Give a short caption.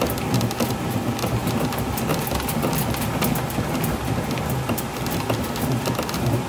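DeMarini composite baseball bat being turned by hand between the rollers of a bat rolling machine, giving a dense, even crackling like rain over a low steady hum. This is the crackle of the bat's composite barrel being broken in under roller pressure.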